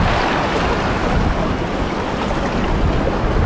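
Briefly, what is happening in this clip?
Wind buffeting the microphone over the rushing noise of waves.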